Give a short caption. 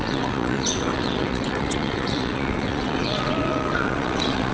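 Small birds chirping, many short high downward chirps repeated over a steady outdoor background hum.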